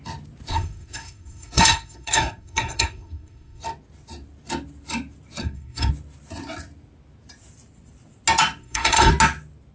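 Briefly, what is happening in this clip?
Twisted square iron bar being bent by hand around the steel pins of a bending jig: irregular metal-on-metal clinks, knocks and rubs as the bar shifts against the pins, with a few louder clanks that ring briefly.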